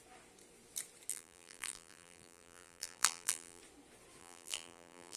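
Eggs being cracked one after another on the rim of a plastic blender jar: a series of short, sharp shell cracks and taps, the loudest pair about three seconds in.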